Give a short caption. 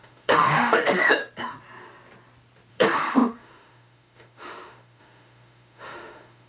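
A person coughing and hacking in repeated short fits, over a low steady hum.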